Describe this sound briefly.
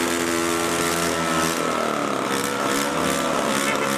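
A single motorcycle engine revved over and over.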